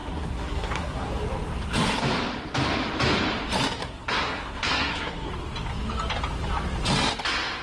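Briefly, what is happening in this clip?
Irregular knocks and thuds, a dozen or so sharp hits at uneven spacing, over a steady low hum, with indistinct voices.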